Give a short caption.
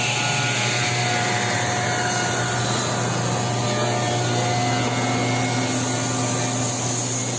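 Four-spindle CNC wood machining centre running, its spindles and cutters whining steadily over a dense mechanical noise.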